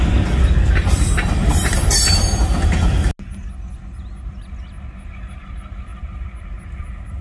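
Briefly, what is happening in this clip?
Loaded covered hopper cars rolling past close by, their steel wheels clicking over the rail joints and squealing against the rail.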